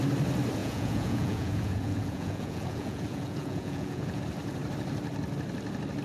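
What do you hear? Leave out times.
Mariner Magnum II two-stroke outboard running under way at speed, its steady engine tone mixed with rushing water from the hull and wake.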